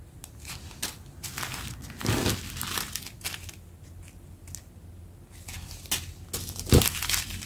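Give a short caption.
Small plastic zip-lock bags of acrylic diamond-painting drills rustling and crinkling faintly as they are handled and set down, with scattered light clicks and taps.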